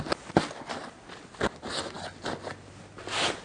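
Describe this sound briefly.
Gear being packed by hand into a semi-rigid ATV storage bag: irregular rustling of fabric and plastic with scattered light knocks and clicks as items are set in place.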